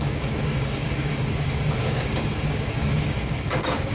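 A steel ladle scraping and clinking against a steel pan and serving bowl as a thick curry is ladled out, with a louder double clink near the end, over a steady low hum.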